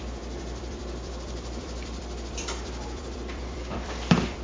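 Seasoned salt shaken from a shaker onto a raw venison roast: a faint, fast, dry rasp of granules over a low room hum, with a soft knock near the end.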